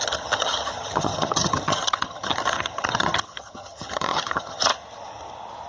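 A paper picture-book page being turned by hand: a run of irregular rustles and crinkles lasting about five seconds, with a short lull a little past the middle.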